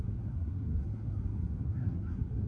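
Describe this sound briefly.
Steady low rumble of an Airbus A380-842's four Rolls-Royce Trent 900 engines and the rushing airflow, heard inside the cabin as the jet climbs after takeoff.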